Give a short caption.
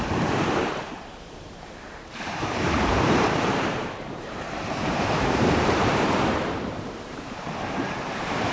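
Small sea waves breaking and washing up a sandy beach.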